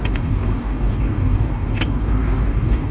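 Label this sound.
wire handling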